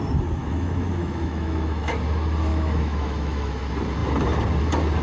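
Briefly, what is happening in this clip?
McNeilus ZR automated side-loader garbage truck with its diesel engine running in a steady low drone.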